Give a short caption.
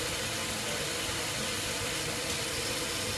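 A motor-driven machine, likely part of a water-pipe test rig, running steadily with a constant mid-pitched hum and hiss.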